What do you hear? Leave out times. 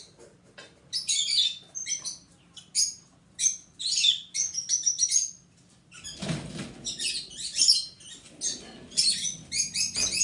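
Small birds chirping in quick, repeated clusters of short high notes.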